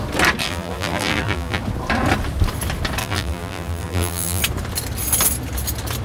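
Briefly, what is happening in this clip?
A bunch of keys jangling and clicking against a door handle and lock in many small metallic rattles as a front door is unlocked.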